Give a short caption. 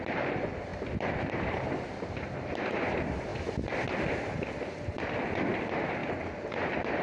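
Fireworks display: aerial shells and fountains going off in quick succession, a near-continuous run of sharp bangs and crackling pops with no let-up.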